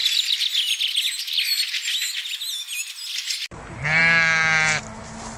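High-pitched chirping and twittering for the first three and a half seconds, cut off suddenly; then a sheep bleats loudly once, a single baa about a second long.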